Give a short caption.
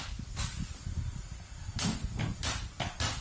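Garlic cloves being peeled by hand: about ten sharp, crackling snaps of the dry papery skin, in two bursts, over low handling noise against the table.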